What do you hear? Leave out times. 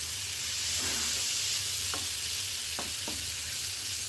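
Boiled black chickpeas and shredded cabbage sizzling in oil in a nonstick pan, stirred with a wooden spatula that scrapes and clicks against the pan a few times.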